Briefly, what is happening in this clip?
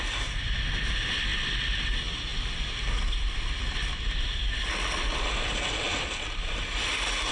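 Wind rushing over the microphone as a snowboard slides downhill, with a constant low rumble under the hiss of the board on the snow. The board's scraping swells in louder surges several times, as the edge digs in.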